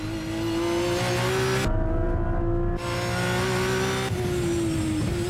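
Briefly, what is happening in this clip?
Hypercar engine at high revs, heard in short shots cut together: a loud, steady engine note that creeps upward.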